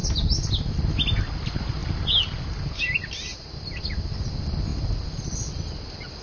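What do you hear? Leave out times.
Birds chirping over a steady high insect drone.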